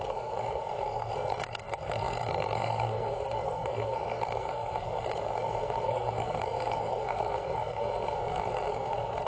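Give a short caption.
Steady, muffled rush of wind and road noise on a riding cyclist's camera.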